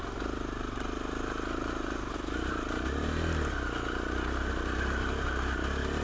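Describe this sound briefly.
KTM Freeride 350's single-cylinder four-stroke engine running under a constantly changing throttle, the revs dropping and picking up again several times.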